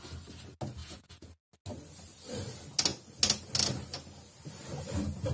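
Damp cloth rubbing over the plastic liner inside a refrigerator, with a few sharp knocks and clicks against the plastic about halfway through.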